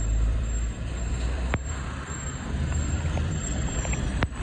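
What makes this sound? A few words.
semi truck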